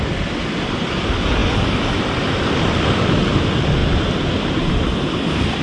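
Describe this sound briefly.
Wind buffeting the camera microphone.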